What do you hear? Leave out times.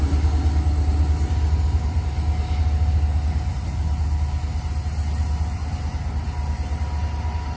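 Diesel rumble of a departing FrontRunner commuter train's MP36PH-3C locomotive, with its EMD 16-645 two-stroke prime mover, pushing from the rear. It fades steadily as the train pulls away.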